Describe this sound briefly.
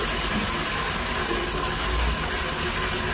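Steady hiss of water in a shower enclosure.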